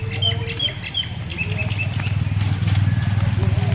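Birds chirping outdoors, a quick series of short high calls in the first two seconds or so, over a steady low rumble.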